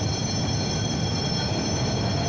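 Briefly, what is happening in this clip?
Metrovagonmash 81-760 metro train pulling out of the station and speeding up past the platform. A steady high whine from its traction equipment sits over a rumble of wheels on rail that grows louder as the cars go by.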